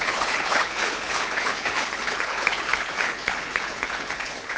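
Audience applauding, the clapping slowly dying away near the end.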